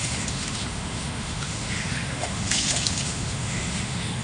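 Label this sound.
water splashing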